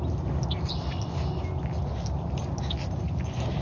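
Steady low rumble of wind and handling noise on a hand-held phone microphone during a walk on grass, with faint scattered clicks.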